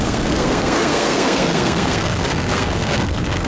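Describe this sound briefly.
Strong nor'easter wind buffeting the microphone, a loud, continuous rumble.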